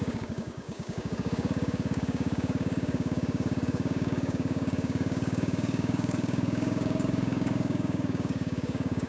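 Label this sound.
motorcycle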